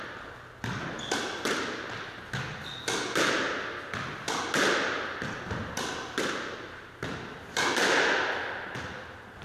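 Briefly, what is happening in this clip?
Squash ball struck with a racket and hitting the court walls, each hit echoing in the enclosed court.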